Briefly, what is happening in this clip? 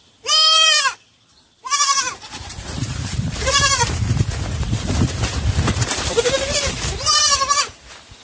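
Sheep and lambs bleating: about eleven short, wavering bleats, some overlapping, at irregular intervals.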